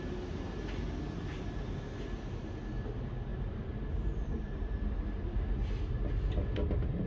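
Cabin noise inside an NMBS double-deck train coach: a steady low rumble with a faint steady high whine and a few light clicks. The rumble grows louder about five and a half to six and a half seconds in.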